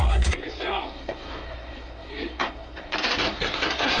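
A low hum that cuts off with a click about half a second in, then, from about three seconds in, a run of short plastic clatters as the paper tray of a Dell 5330dn laser printer is slid back into its slot.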